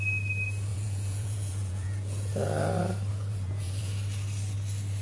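Steady low electrical hum, with a short high tone that dips slightly at the start and a brief low voice-like sound, like a hum or grunt, about three seconds in.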